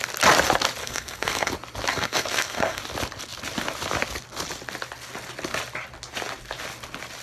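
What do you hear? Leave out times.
A sealed mailer envelope being torn open by hand, its packing crumpled and crinkled. Continuous crackling with a few sharp rips.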